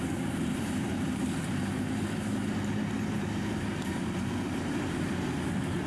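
Kubota DC-70 rice combine harvester running steadily as it cuts and threshes rice, its diesel engine giving a low, even drone.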